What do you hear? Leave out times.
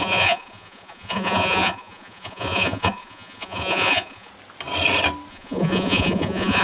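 Rasping hand strokes of an abrasive tool.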